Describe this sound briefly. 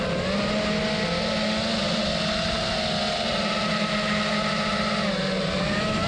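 FPV quadcopter's motors whining as it cruises, the pitch dipping and rising with the throttle, over a steady rush of wind and propeller noise.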